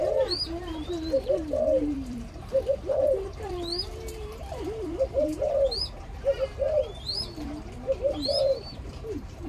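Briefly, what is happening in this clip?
Birds calling: low cooing calls repeat throughout.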